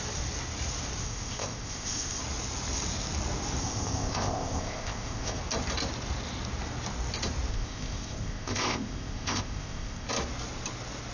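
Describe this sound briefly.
Lobster tails and vegetables sizzling on a wire grill grate over charcoal, with scattered sharp clicks of metal tongs against the grate as the food is turned.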